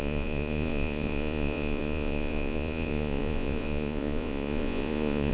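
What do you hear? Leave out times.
Caterpillar 963 track loader's diesel engine running under load, heard from inside the cab.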